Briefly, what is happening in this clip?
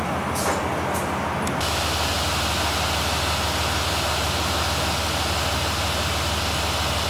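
A train running close by.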